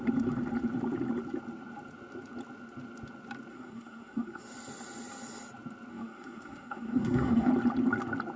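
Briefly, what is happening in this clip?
Scuba diver breathing through a regulator underwater: a short hiss on each inhale.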